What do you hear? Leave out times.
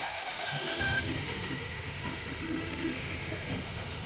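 Diesel engines of heavy worksite machinery running steadily.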